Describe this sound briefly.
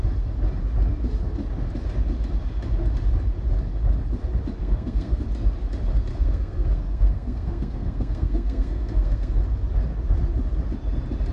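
Cumberland Mine Railroad coal train rolling past: a steady, heavy rumble of the cars with a continuous clickety-clack of wheels over the rail joints.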